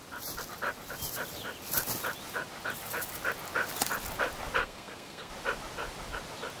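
A dog panting in quick, even breaths, about three a second, fading out near the end.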